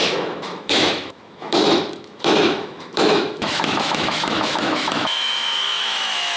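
Five hand-hammer blows on red-hot steel on an anvil, a blacksmith forging a knife blade from an old bearing, each strike ringing briefly, roughly one every three-quarters of a second. About four and a half seconds in, the sound switches abruptly to the steady whine of an abrasive cut-off wheel cutting steel.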